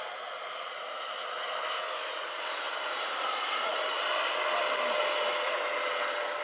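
Turbine-powered scale model CH-46 Sea Knight tandem-rotor helicopter flying past: a high turbine whine over the rotor noise. It grows louder to a peak about four and a half seconds in, then eases off a little.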